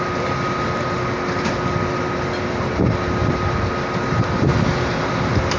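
Steady mechanical hum of a parked tour coach running, with a faint steady whine over it. A few dull knocks come in from about two and a half seconds in as luggage is handled in the coach's baggage hold.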